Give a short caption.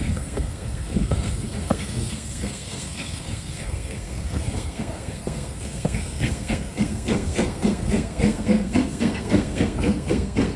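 Steam-hauled train under way, heard from an open carriage window: a steady rush of steam, exhaust and running gear.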